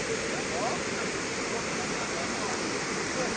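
Floodwater pouring through a breach in an earthen embankment: a steady rush of falling, churning water.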